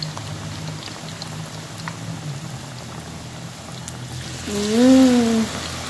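Battered banana fritters deep-frying in hot oil in a wok: a steady sizzle with small crackles, swelling into a loud hiss about five seconds in as more battered banana goes into the oil. A brief voice-like call sounds over the swell.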